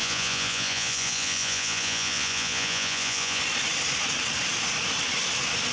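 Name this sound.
freight train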